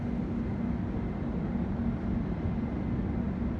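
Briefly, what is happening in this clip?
Moscow Metro train accelerating along a station platform: a steady rumble from the wheels and running gear.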